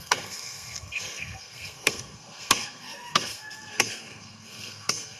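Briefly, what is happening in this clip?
A blade chopping by hand into a live tree trunk.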